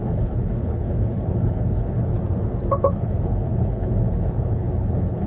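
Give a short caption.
Volvo EX30 electric car driving, giving a steady low rumble of road and tyre noise with no engine note.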